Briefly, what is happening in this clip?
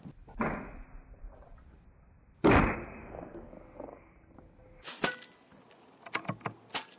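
Air rifle shots on a shooting range: a few loud reports with long low tails, and many shorter, fainter sharp cracks between them.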